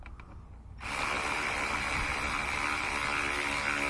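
A couple of light clicks, then about a second in a Milwaukee cordless electric ratchet starts running steadily, its motor whining as it drives a throttle body mounting bolt down.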